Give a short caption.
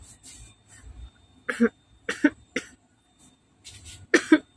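A man coughing repeatedly in short bouts.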